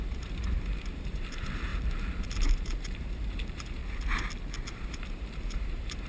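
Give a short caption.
Wheels rolling steadily along an asphalt road, with a low wind rumble on the microphone and scattered light clicks and rattles.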